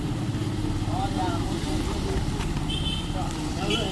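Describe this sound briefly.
Busy roadside street ambience: a constant low traffic rumble under background voices talking.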